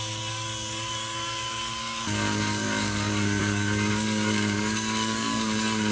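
Electric rotary tool with an abrasive cylinder running steadily against a leather bag edge, sanding off the old cracked edge coat before refinishing. It gets louder about one and a half seconds in and ends in one sharp click.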